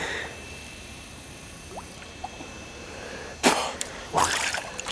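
Low, even water ambience, then about three and a half seconds in two short, sharp bursts less than a second apart as a man breaks the surface of the river, splashing and blowing out a breath.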